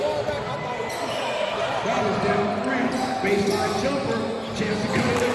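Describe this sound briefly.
Basketball bouncing on a hardwood gym floor, the strikes echoing in a large hall.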